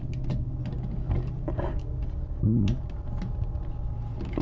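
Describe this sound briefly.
Maketoys Howling Meteor transforming-robot figure being handled and posed: its ratcheting joints click and the plastic parts tap in an irregular run of light clicks.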